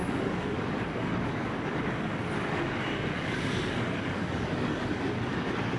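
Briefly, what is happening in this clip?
Long container freight train rolling past: a steady rumble of wagon wheels on the rails, with a faint steady whine in the latter part.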